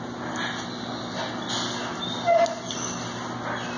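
A puppy gives one short, sharp yip about two and a half seconds in, over a steady low hum.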